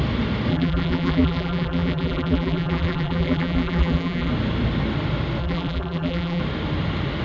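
Street traffic heard from a moving vehicle: a steady low engine and road rumble with no distinct events.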